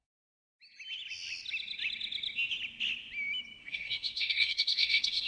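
Silence for about a second, then several songbirds singing and chirping at once, a busy mix of quick, high, upswept notes.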